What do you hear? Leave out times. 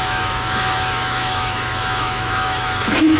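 Electric hair clippers buzzing steadily while shaving a head.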